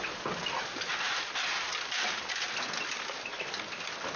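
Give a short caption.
Goats eating feed at a wooden feed bunk: a dense, continuous crunching and crackling of many small clicks, with the rattle of feed and knocks against the wooden rails.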